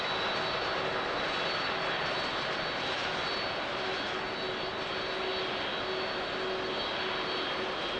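Boeing 787-8 Dreamliner's jet engines at takeoff thrust as the airliner climbs away: a steady rushing noise with a high whine and a lower hum running through it, slowly fading.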